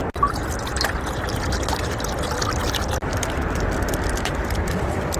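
Fire burning in a small camp fire box, a steady rush of flame with scattered sharp crackling pops.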